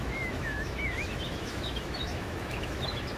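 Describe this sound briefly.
Small birds chirping and trilling in short, scattered calls over a steady background of outdoor noise.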